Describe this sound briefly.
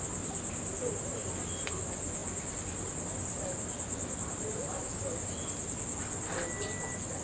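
Crickets trilling in a steady, high-pitched, unbroken chorus.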